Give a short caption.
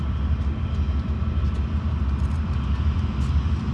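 Diesel freight locomotive's engine rumbling as the train approaches, growing steadily louder.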